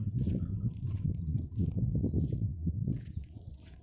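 Footsteps crunching on wet gravel, with wind rumbling on the microphone, fading near the end.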